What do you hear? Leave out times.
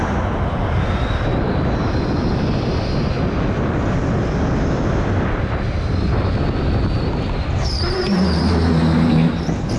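Go-kart driven at speed around an indoor track, heard from the driver's seat: a steady rushing noise.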